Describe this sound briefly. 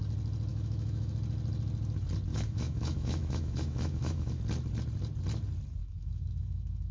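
1978 Chevrolet Suburban engine cold-started after sitting all winter.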